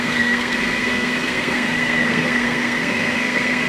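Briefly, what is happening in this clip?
Food processor motor running at full speed, blending chickpeas and garlic into a smooth puree: a steady high whine over the churning of the bowl.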